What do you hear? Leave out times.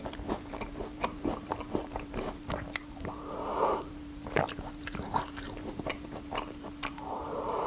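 Close-miked chewing of a chocolate-glazed pastry.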